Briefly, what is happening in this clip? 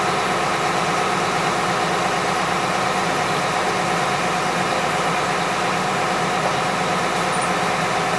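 Small horizontal directional drilling rig's engine running steadily at constant speed: a loud, even drone with several unchanging tones.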